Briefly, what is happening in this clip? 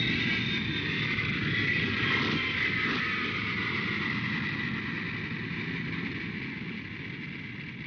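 Jet airliner engines.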